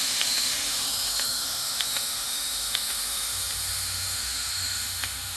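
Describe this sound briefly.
Small toy quadcopter drone in flight, its propeller motors giving a steady high-pitched whine. The pitch dips and recovers a few times as the motor speed changes.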